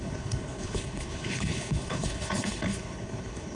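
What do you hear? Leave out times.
Small plastic parts being handled and fitted together by hand.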